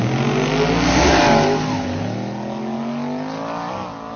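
Two drag cars launching off the starting line and accelerating hard down the strip. The engines climb in pitch, drop at a gear shift about two seconds in, then climb again, and the sound fades as the cars pull away.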